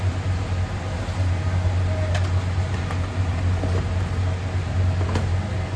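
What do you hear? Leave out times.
Steady low hum of a running conveyor pizza oven's fan and motor. A few light knocks and clicks from a metal pizza peel and a cardboard pizza box being handled.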